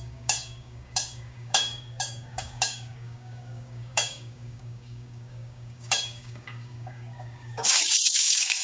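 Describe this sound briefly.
A series of sharp ticks over a low steady hum.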